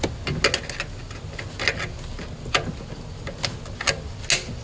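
Sparse light metallic clicks and ticks, with a sharper click about four and a half seconds in: needle-nose pliers gripping and working a spring-band hose clamp off a coolant bypass valve hose.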